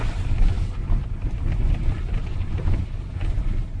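Low, steady rumble inside a Volkswagen car's cabin: engine and tyres as the car rolls slowly along a rough track, coasting with the throttle released.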